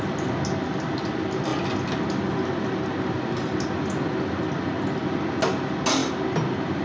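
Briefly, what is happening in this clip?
Hot oil sizzling and crackling steadily in a steel kadai as an egg omelette deep-fries in it.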